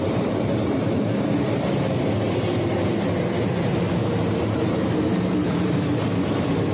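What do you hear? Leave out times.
MTR M-Train (Metro-Cammell electric multiple unit) running into the platform: a steady rumble of wheels and running gear with a steady high whine over it.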